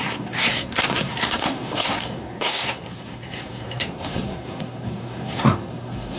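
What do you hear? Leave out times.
Paper rustling and the blade of a Kershaw Cryo folding knife slicing into a thin phone-directory page, a paper-cutting test of the knife's edge: irregular short scraping rasps.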